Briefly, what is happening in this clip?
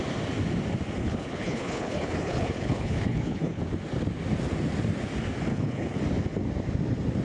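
Caspian Sea surf breaking and washing up a sandy beach in a steady rush, with wind blowing across the microphone.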